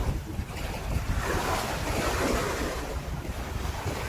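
Wind buffeting the microphone over sea waves washing against a rocky shore, one wave swelling up and washing in about halfway through.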